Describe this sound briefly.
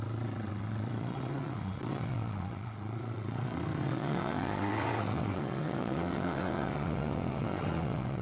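Yamaha R15 V3's single-cylinder engine with an aftermarket exhaust, ridden along, its pitch rising and falling several times as the throttle is opened and eased off.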